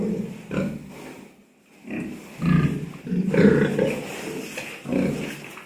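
Young pigs grunting in a run of short, separate grunts as they crowd together.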